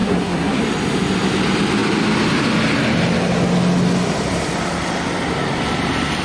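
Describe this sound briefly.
A Mercedes-Benz fire engine and a fire service van drive past on a wet road with their diesel engines running and tyres hissing on the wet surface.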